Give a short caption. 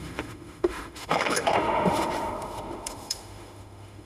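Gloved hands working on fuel-line fittings and a wiring connector in a car's engine bay.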